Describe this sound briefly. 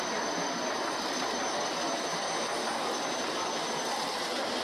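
A train running through the station: a loud, steady noise of wheels on rails.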